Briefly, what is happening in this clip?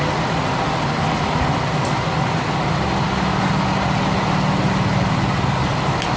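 Steady low rumbling background noise, like a running motor.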